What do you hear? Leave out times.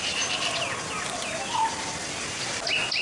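Bronzed drongo calling.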